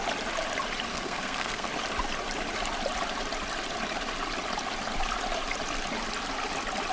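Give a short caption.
Water running in a saltwater reef aquarium: a steady, even trickling hiss with no low rumble.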